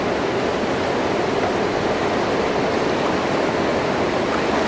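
River water rushing steadily, an even wash of flowing current.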